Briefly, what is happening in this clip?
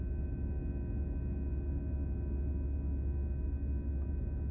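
Airbus A320 cabin noise in the climb after takeoff: the jet engines and airflow make a steady, loud low rumble, with several steady whining tones over it.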